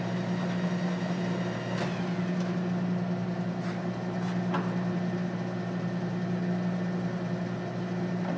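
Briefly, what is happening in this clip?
Clausing Colchester 13 x 40 lathe with its 5 hp three-phase motor running, a steady hum, while the headstock is handled.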